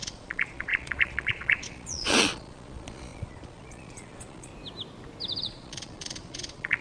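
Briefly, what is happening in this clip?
Thrush nightingale singing: phrase after phrase of fast clicking rattles, short whistled notes and harsh rasping phrases, with brief pauses between.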